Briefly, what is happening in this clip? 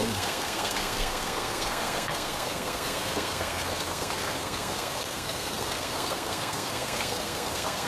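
Steady, even hiss with a few faint scattered crackles, from meat sizzling on a charcoal grill and rain.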